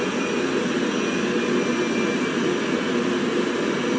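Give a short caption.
Roborock S7 MaxV's self-emptying dock running its suction motor loudly and steadily, pulling the dust out of the robot's bin into the dock's bag.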